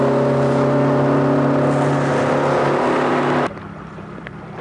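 Outboard boat motor running steadily at speed, an even engine hum. It cuts off abruptly about three and a half seconds in, leaving much quieter ambience with a few faint knocks.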